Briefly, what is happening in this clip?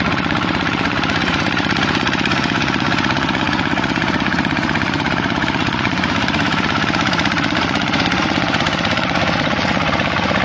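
Kubota RV125-2 single-cylinder diesel engine of a two-wheel hand tractor running steadily under load as it pulls its tiller through paddy-field mud.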